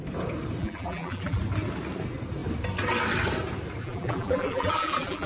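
Automatic packing machine running, with foil-wrapped chocolate eggs tumbling and rattling in its spinning feed bowl. Louder clattering comes about two and a half seconds in and again about four and a half seconds in.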